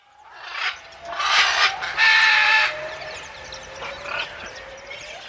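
Animal calls: a few loud, harsh cries with pitched notes between about a half and two and a half seconds in, then quieter calls that fade toward the end.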